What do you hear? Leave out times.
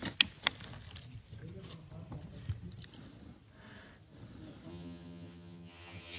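A few sharp clicks of a disposable lighter being struck, with quiet rustling of a plastic charcoal bag, while kindling is lit in a charcoal grill.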